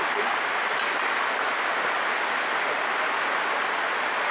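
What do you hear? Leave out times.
Steady hiss of rainforest background noise.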